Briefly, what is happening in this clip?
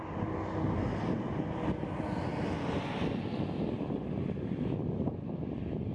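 Wind buffeting the microphone, a rough rumbling noise.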